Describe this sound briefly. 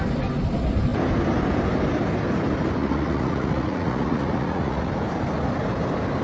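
Fast-moving floodwater rushing down a street.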